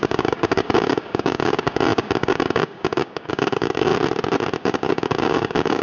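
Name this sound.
fireworks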